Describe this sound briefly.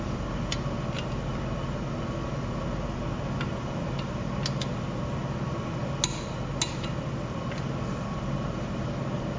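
Torque wrench on the blower mounting bolts of a Detroit Diesel 4-53T: scattered sharp metallic clicks.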